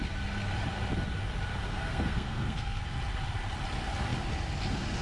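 Wind buffeting the microphone and road rumble while riding a road bicycle, a loud steady low rumble with a faint steady whine above it.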